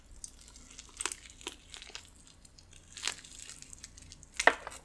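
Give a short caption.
Eating a whole roast chicken: skin and meat torn apart by hand, bites and chewing, with irregular crunches and crackles from the crispy skin.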